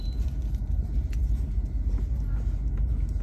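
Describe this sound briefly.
Steady low background rumble with a few faint clicks and light scrapes of a small screwdriver and wires being worked into a plastic screw-terminal block.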